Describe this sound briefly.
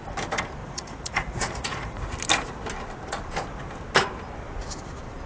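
Irregular small clicks and rustles of a bundle of low-voltage control wires being handled.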